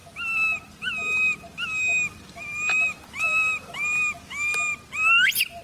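Newborn baby macaque crying: a steady string of short, thin, high-pitched cries, about two a second. The last cry, near the end, rises in pitch. A few faint clicks fall between the cries.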